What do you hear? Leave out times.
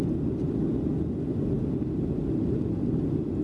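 Cabin noise of a Boeing 737-800 in its climb, heard from a window seat over the wing: the CFM56-7B engines and the rushing air make a steady low rumble that stays even throughout.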